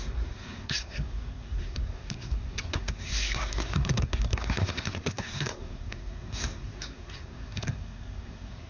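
Fingers tapping and clicking on a device: a run of quick clicks like typing, busiest in the middle, then a few sparse taps near the end.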